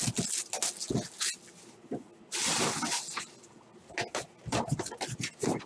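Cellophane shrink-wrap being torn and crinkled off a cardboard trading card hobby box, with a longer rustle of wrap being pulled about halfway through. Near the end, sharp taps and clicks as the box's cardboard lid is flipped open and the box is handled.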